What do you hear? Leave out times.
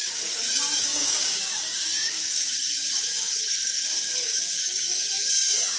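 Steady background hiss, with faint, irregular low sounds underneath.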